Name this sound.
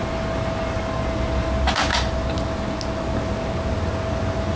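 camera shutter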